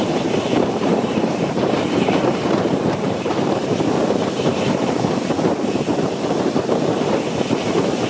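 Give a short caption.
Steam-hauled train running behind LNER A4 locomotive 4464 Bittern: a steady rumble of the coach's wheels on the track with wind noise.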